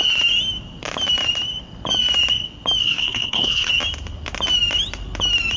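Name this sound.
fireworks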